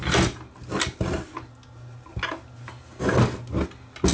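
Metal case of a Canadian General Electric portable VHF radio being turned over and handled on a wooden workbench: a handful of knocks, clunks and scrapes, the loudest a little past three seconds in.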